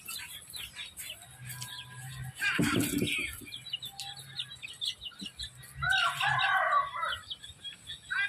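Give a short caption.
Farmyard poultry calling.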